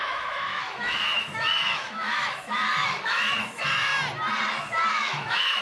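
A group of women chanting "wasshoi, wasshoi" in a steady rhythm as they carry a portable Shinto shrine (mikoshi). The chant grows louder about half a second in.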